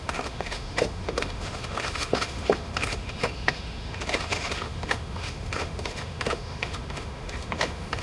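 A small plastic toy shovel stirring thick mud in a bowl: irregular small scrapes and clicks as it works through the mud and knocks against the bowl.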